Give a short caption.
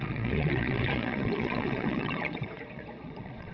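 Scuba diver's breathing through a regulator, heard through a GoPro dive housing.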